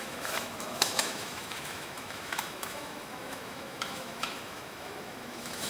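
A sheet of A4 paper being folded and creased by hand against a tabletop: faint rustling broken by short, sharp paper crackles, the loudest pair about half a second in.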